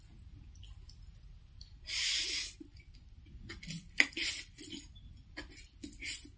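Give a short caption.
A person slurping stir-fried Wai Wai instant noodles.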